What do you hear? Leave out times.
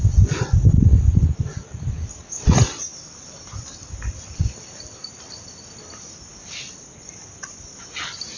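A steady high-pitched drone of insects.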